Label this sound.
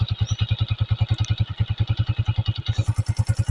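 engine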